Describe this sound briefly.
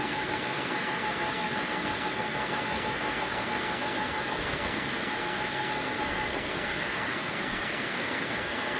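WashTec SoftCare2 Pro rollover car wash gantry running its dryer blowers as it travels along the car: a loud, steady blowing noise with a constant whine.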